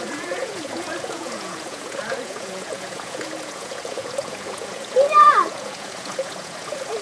MVJQ+FH Bolulla, Espagne - Bolulla - Espagne Divers mix ambiance du jour
Bolulla - Province d'Alicante - Espagne
Divers mix ambiance du jour
ZOOM F3 + AKG 451B
Alacant / Alicante, Comunitat Valenciana, España, July 2022